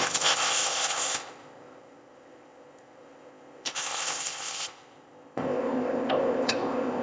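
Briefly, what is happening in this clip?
Miller-Matic MIG welder laying a bead on half-inch steel plate in high range: a steady crackling, sizzling arc with sharp pops over a steady hum.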